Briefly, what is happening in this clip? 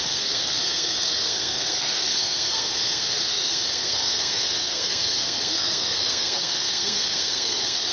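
A steady high hiss of background noise, even throughout, with a few faint short sounds underneath.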